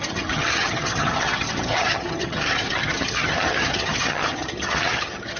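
Loose coins, mostly pennies with some nickels, dimes and quarters, clinking and jingling in irregular bursts as a hand pushes and scoops them through the intake tray of a coin-counting machine.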